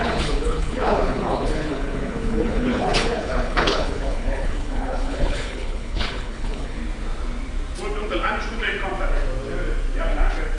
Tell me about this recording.
a second hand factory hall with used furnitures and kitchen elements in all size - metal pieces are sorted by a worker, soundmap d - social ambiences and topographic field recordings